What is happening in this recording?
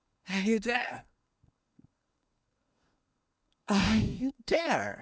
Soundscapes > Other
Whre you are- VOICE
For free. Thank you so much!
human, english, question, talk, heart, female, voice, vocal, woman, girl, speak